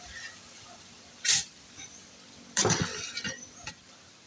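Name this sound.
hand tools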